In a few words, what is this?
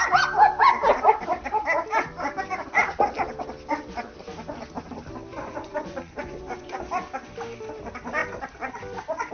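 puppies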